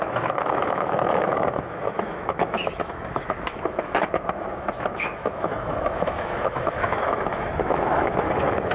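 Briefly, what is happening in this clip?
Skateboard wheels rolling on concrete with a continuous rough rumble, broken now and then by sharp clacks of boards hitting the ground.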